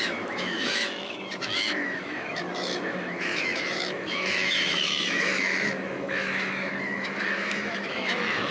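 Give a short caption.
A flock of gulls in flight calling without pause, many calls overlapping.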